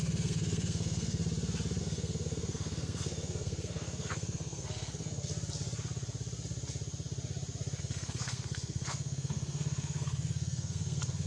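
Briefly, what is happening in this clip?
Low, steady motor hum, slowly fading away, with a faint steady high hiss and a few scattered sharp clicks.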